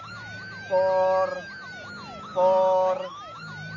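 An emergency-vehicle siren slowly rising and falling in pitch, with two loud, steady honks over it, the first about a second in and the second past the middle, each lasting about half a second.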